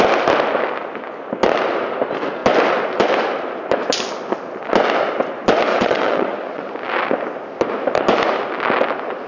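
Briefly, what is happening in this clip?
Fireworks and firecrackers going off in a dense, continuous barrage of overlapping bangs.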